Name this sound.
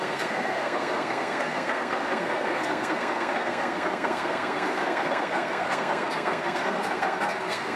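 floodwater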